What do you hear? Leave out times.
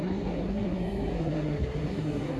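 Electric commuter train drawing into the platform: a steady, loud mechanical hum made of several tones.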